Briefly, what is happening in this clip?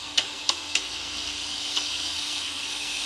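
Cherry tomatoes sizzling in a glaze in a frying pan.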